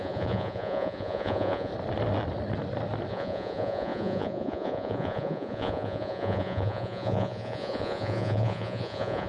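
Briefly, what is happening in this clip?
Battery-powered Plarail toy train running along plastic track, heard from a camera riding on the train: a steady motor hum with the wheels rattling on the track and irregular clicks and knocks.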